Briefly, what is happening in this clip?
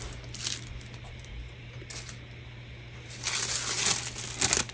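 Rummaging through craft supplies on a table.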